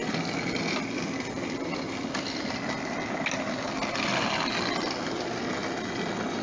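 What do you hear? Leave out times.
Battery-powered Trackmaster Thomas toy engine running around plastic track, its small motor and wheels whirring steadily.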